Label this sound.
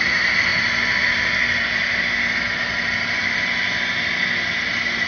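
model train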